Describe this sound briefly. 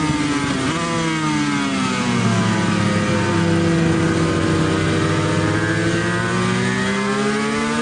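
Racing motorcycle engine heard from on board at speed, its revs climbing hard up through the gears and dropping on the downshifts into corners several times over. Heavy wind rush on the microphone runs under it.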